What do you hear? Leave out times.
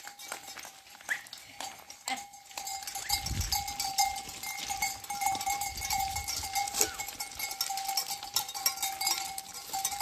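A herd of goats and sheep on the move over stony ground: a clatter of hooves on loose rock, with a steady bell-like ringing throughout.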